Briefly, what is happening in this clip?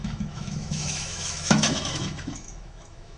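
Stainless steel kitchen vessels being handled: light metal clinks, knocks and scrapes of a steel plate and pot.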